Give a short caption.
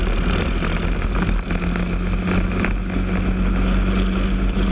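Briggs & Stratton LO206 single-cylinder four-stroke kart engine running under racing load, heard from on board.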